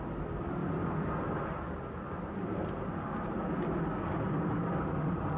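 Vehicle rumble that slowly swells and eases again, loudest about two-thirds of the way through.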